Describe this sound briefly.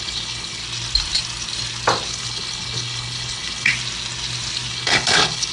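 Chicken tenderloins frying in butter and garlic in a cast iron skillet, a steady sizzle. A few sharp clicks and taps cut in.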